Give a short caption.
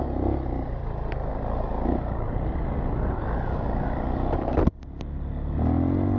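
Dual-sport motorcycle engine running under way, its pitch rising as it revs up a few times, with wind noise on the microphone.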